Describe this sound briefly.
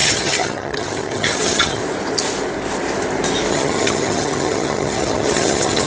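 Chopsticks clicking and scraping against a ceramic bowl as noodles are stirred and eaten, with chewing close to the microphone.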